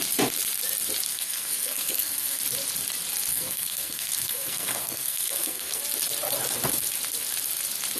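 Lemongrass, ginger, garlic and shallots sizzling in a little oil in an aluminium wok: a steady crackling hiss, with a louder pop just after the start.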